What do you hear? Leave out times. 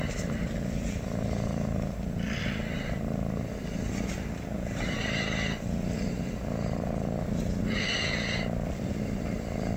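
Domestic cat purring steadily and softly.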